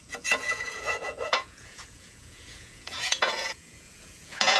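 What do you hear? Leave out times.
Metal clinking and scraping as a frozen cylinder sleeve is fitted into a heated two-stroke jet ski cylinder, with a short ringing note in the first cluster. Two sharper metal clanks follow.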